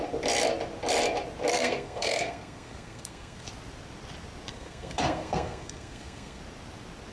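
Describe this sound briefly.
Quarter-inch socket ratchet loosening the screw on a blower motor run capacitor's mounting strap.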